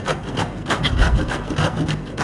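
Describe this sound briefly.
Peeled bottle gourd grated by hand on a stainless-steel grater.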